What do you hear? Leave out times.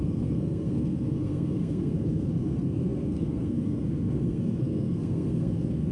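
Cabin noise of a Boeing 737-700 during its takeoff roll and climb-out: the CFM56-7B turbofans at takeoff thrust give a loud, steady, deep rumble.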